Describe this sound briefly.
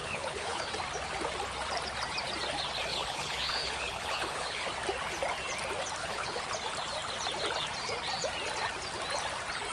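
Steady trickling of a flowing stream.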